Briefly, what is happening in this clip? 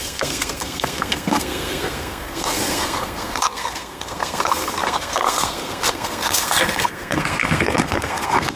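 Metal tools clinking and rattling against car battery terminal clamps as a spanner is worked on the terminal nuts: irregular sharp clicks, busier in a few stretches.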